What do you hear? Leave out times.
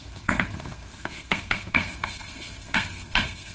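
Chalk writing on a blackboard: a dozen or so short, irregular taps and scratches as the chalk strikes and drags across the board.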